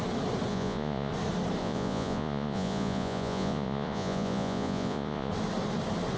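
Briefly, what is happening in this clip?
Automatic spray painting machine applying PU finish over a steady machinery hum.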